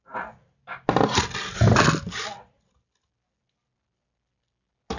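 A board being handled and scraped across a tabletop: rustling and scraping for the first couple of seconds, then dead silence, then one short knock about five seconds in.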